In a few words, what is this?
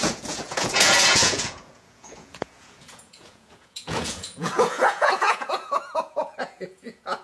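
laughter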